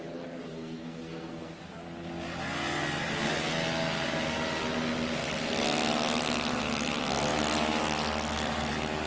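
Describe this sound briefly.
Several 125 cc four-stroke racing motorcycles running hard on the track, their engine notes overlapping and rising and falling in pitch.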